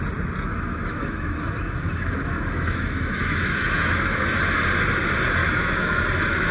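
Steady hiss of a fire hose line discharging firefighting foam onto a burnt truck's wheel and undercarriage, with a low rumble beneath. The hiss grows louder about three seconds in and then holds steady.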